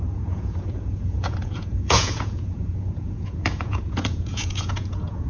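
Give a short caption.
Plastic CD jewel case being handled.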